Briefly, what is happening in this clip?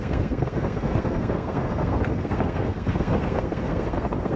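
Diesel locomotive hauling hopper cars, heard as a steady, even rumble mixed with heavy wind buffeting the microphone.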